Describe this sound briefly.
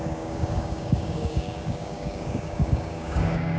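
Motorboat engines droning steadily across the water.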